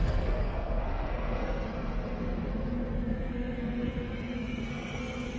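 Low, steady rumbling drone with a few faint held tones, slowly fading out after a loud hit.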